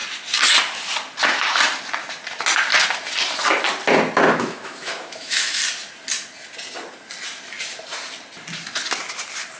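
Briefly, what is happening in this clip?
Sheets of paper rustling and crinkling in irregular bursts as they are slid, flipped, lifted and folded on a tabletop.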